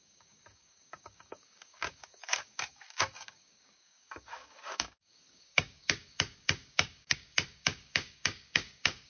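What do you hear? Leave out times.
A tool striking bamboo.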